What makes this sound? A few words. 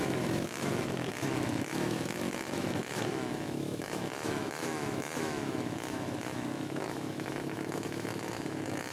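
motorcycle engine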